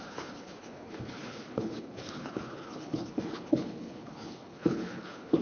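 Marker pen writing on a whiteboard: a series of short, quiet strokes and taps as letters are written.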